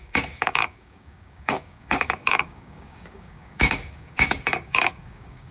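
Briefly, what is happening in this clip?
Hand hammer striking hot leaf-spring steel on an anvil, in bursts of four to six quick blows with short pauses between them, each blow ringing. The blade is being drawn out and tapered from the tang toward the tip.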